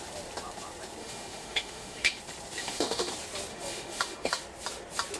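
Metal ladle scraping and knocking against a wok as fried rice is stir-fried over a high gas flame, with a steady sizzling hiss underneath. The ladle strikes are scattered at first and come in quick clusters in the second half.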